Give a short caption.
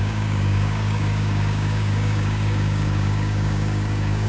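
Kawasaki Ninja ZX-25R's 250 cc inline-four engine idling steadily through an aftermarket full exhaust system.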